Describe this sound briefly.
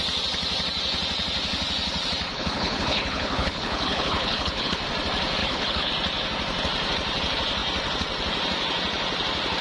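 Homemade table circular saw driven by a small stationary engine, ripping sengon wood.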